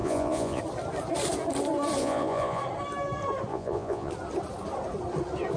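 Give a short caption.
A flock of young Minh Du chickens clucking and calling over one another while they feed.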